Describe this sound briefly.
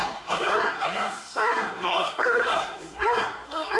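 Police patrol dog barking repeatedly in short bursts.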